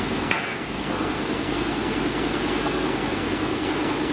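Industrial machinery running steadily: a loud hiss and hum with a fast, even pulse, and a brief clunk about half a second in.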